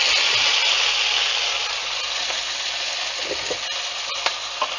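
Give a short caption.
Chopped vegetables sizzling steadily in hot oil in a frying pan, with a few knocks of a wooden spoon against the pan.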